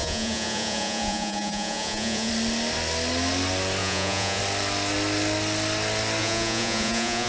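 Turbocharged Toyota 2JZ inline-six running under load on an engine dyno: a high turbo whine held steady over the engine note, which climbs slowly in pitch from about two and a half seconds in as the revs rise during a boost run.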